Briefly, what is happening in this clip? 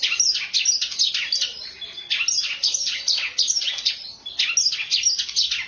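Caged lark singing continuously.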